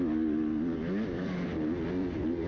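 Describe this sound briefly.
2025 Kawasaki KX250X's 249 cc four-stroke single-cylinder engine heard on-board while the dirt bike is ridden along a trail.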